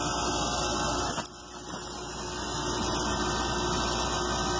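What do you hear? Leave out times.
Carrier rooftop AC unit's compressor running with its condenser fans disconnected, a steady mechanical drone as head pressure climbs toward the fan cycle switch's closing point.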